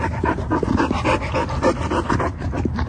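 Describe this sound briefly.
American bully dogs panting up close, in quick, uneven breaths.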